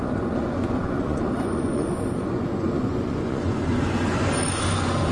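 Steady road noise from inside a moving car: a dense rumble of tyres and engine that swells slightly near the end.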